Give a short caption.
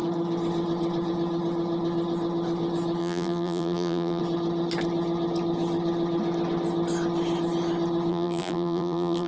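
Steady hum of a small electric desk fan running.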